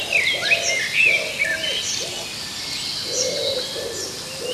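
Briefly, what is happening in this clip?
Dawn chorus of many songbirds singing over one another.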